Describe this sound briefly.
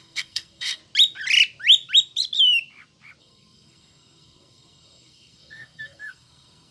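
Lutino cockatiel calling and whistling.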